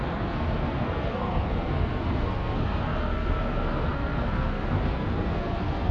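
Steady din of a water park: rushing, splashing water with faint distant voices mixed in, with no single event standing out.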